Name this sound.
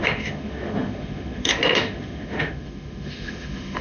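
knife chopping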